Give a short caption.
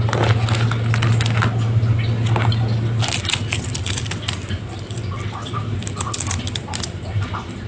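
Light scratching and crackling from a brush and fingers handling coloured sand on a sand-art card.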